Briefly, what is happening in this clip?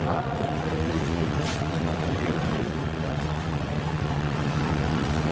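A motor vehicle engine idling steadily close by, a low, evenly pulsing hum.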